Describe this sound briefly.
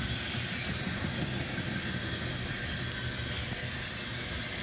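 Coal train gondola cars rolling past on the near track: a steady rumble of steel wheels on rail.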